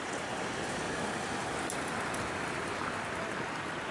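Steady engine and tyre noise of a van and a truck driving along the road towards the listener.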